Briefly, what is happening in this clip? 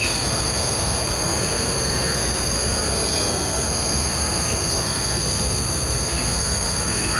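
Steady insect drone in several high tones over a low background rumble, with harsh, cawing bird calls coming in short pairs a few times.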